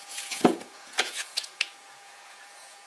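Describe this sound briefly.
Knocks and clicks of metal sewing-machine parts being handled.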